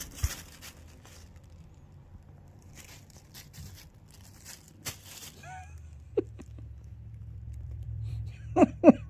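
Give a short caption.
Thin plastic shopping bag crinkling and rustling in repeated short bursts as a kitten pounces on it and claws at it.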